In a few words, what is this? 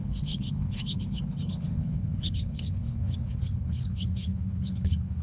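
birdsong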